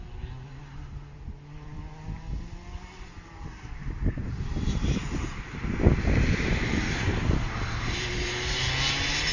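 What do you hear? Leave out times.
Tony Kart's Vortex ROK 125cc two-stroke engine lapping the track, its pitch climbing and dropping again and again as the kart accelerates and lifts for corners.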